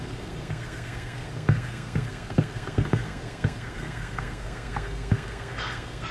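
Apple Pencil tip tapping on an iPad's glass screen during handwriting: a quick, irregular run of light taps, thickest in the first half, then a couple of soft scratchy strokes near the end, over a steady low hum.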